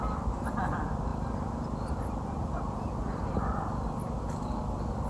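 Greylag geese giving a few short, faint calls over a steady low rumble.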